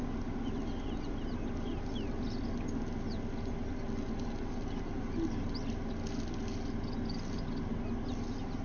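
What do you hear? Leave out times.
Bush ambience.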